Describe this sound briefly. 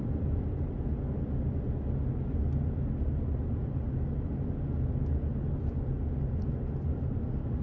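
Steady low rumble of engine and tyre noise inside a vehicle's cabin while it drives at road speed.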